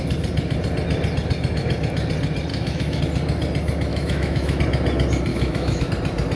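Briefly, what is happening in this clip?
Steady low rumble of a running engine or motor in the background.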